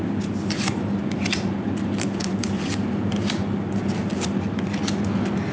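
Tarot cards being handled: faint, irregular clicks and snaps as cards are drawn off the deck and laid down, one louder click about a second in.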